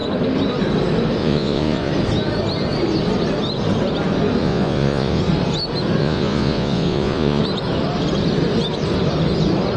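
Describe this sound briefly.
Many canaries chirping and calling at once, with short high chirps scattered throughout over a steady murmur of crowd voices.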